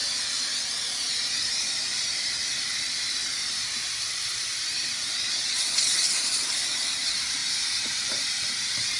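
Steam jet from the lance of a heavy-duty 8-bar steam cleaner hissing steadily as it is sprayed over a car's bodywork. It is briefly louder a little over halfway through.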